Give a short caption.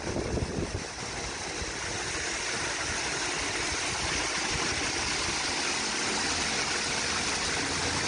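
Solar-powered paddlewheel aerator churning and splashing pond water, a steady rush of spray.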